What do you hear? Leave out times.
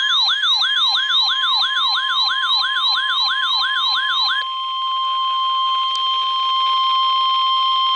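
Weather radio receivers sounding their alerts.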